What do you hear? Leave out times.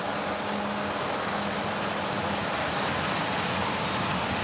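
Freight train rolling past close by: steady rumble and hiss of steel wheels on rail.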